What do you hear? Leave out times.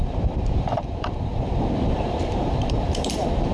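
Wind buffeting the microphone as a loud, steady low rumble, with a few sharp metallic clicks from carabiners and rappel hardware being clipped onto the rope.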